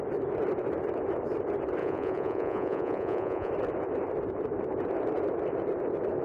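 Strong wind buffeting the camera's microphone: a loud, rough, unsteady rushing noise.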